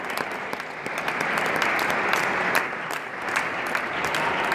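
Spectators applauding a match win, many hands clapping, growing louder about a second in.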